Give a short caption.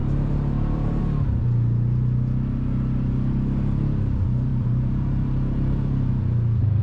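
Kawasaki KRX 1000 side-by-side's parallel-twin engine running at trail speed. Its pitch rises and falls repeatedly as the throttle is worked.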